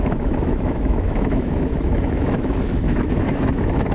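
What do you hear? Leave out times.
Mountain bike riding over a rough trail: a steady rush of wind on the action camera's microphone, with tyres rumbling and the bike rattling in quick, irregular knocks.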